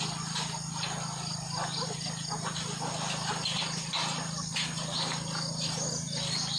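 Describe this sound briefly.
Ambience of a caged layer-hen shed: steady insect chirring over a low hum.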